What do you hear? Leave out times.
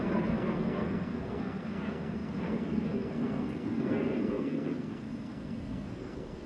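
Corporate jet APU spooling down after a failed start.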